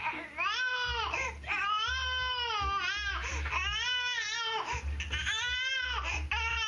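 Infant crying in repeated wails, about five of them, each rising and then falling in pitch, with short catches of breath between.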